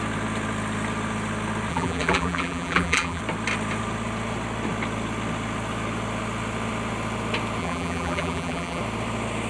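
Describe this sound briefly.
JCB backhoe loader's diesel engine running steadily while the backhoe bucket digs through rocky soil.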